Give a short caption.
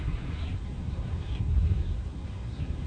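Small birds chirping in short, repeated calls over a steady low rumble.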